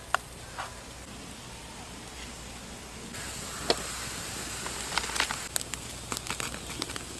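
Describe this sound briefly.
Wood campfire crackling with sharp pops, and oil sizzling under potato slices frying in a pan over the flames.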